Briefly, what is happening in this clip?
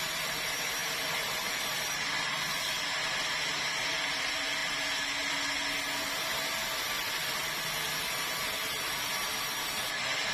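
A sawmill saw running steadily and ripping red meranti timber lengthwise: a constant dense cutting and machine noise.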